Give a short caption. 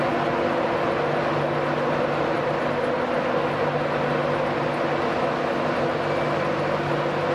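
Class 91 electric locomotive at close range with its traction equipment and blowers running.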